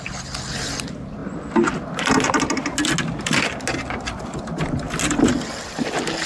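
Spinning reel being cranked to retrieve line, its gears clicking and whirring in short spells from about a second in.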